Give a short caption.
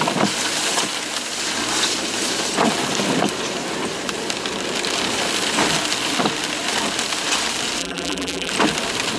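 Toyota Land Cruiser 120 on the move, heard from inside the cabin: a steady road and tyre noise with scattered sharp clicks and knocks at irregular intervals.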